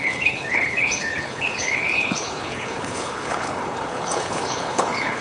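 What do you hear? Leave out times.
Common blackbird singing.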